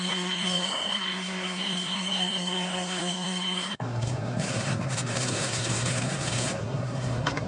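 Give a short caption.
DeWalt random orbital sander running on a walnut cutting board with a steady hum and whine.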